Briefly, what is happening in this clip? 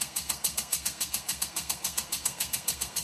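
Stuart Twin Victoria model twin-cylinder mill engine running on compressed air.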